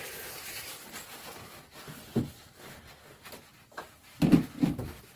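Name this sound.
aerosol spray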